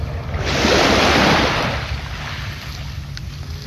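A small wave breaking and washing up onto a sandy beach: a hiss that swells about half a second in and dies away about two seconds in.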